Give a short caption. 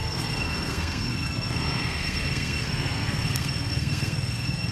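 Steady low engine-like rumble with two faint, steady high-pitched tones above it.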